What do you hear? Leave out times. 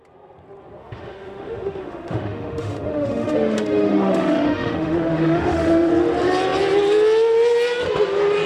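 A Nissan Group C prototype's engine fades away as the car drives off.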